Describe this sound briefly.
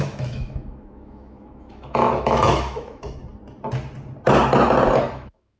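Plastic balls dropped into a LeapFrog Peek-A-Shoe octopus toy, knocking and rattling through its hollow plastic body into the cup on its arm.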